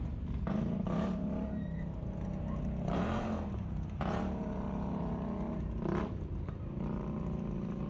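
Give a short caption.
Drag race car engine idling with a lumpy, uneven note, revved in several short throttle blips that rise and fall quickly.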